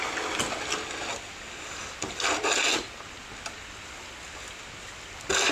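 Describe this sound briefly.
A shovel scraping across a concrete yard as it pushes straw and muck, in separate strokes.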